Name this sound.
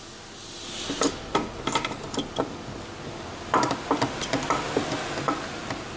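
transmission valve body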